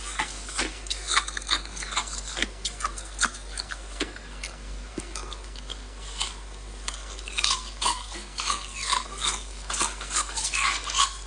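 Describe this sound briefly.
Hard ice cubes being bitten and chewed: dense, sharp crunching and cracking in spells, with a couple of brief lulls. A steady low hum runs underneath.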